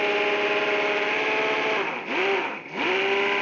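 Chuanqi 47cc V12 model engine running at a steady speed. In the last two seconds its revs drop and pick back up three times.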